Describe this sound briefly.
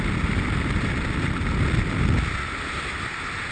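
Freefall wind rushing over a helmet-mounted camera, with heavy low buffeting that surges and eases.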